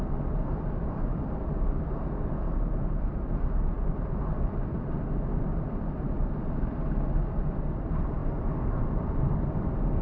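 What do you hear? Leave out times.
A car driving: steady road and engine noise with a strong deep rumble.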